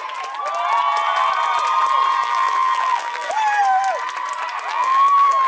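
A crowd screaming and cheering, with long high-pitched shrieks held for a second or more over steady clapping.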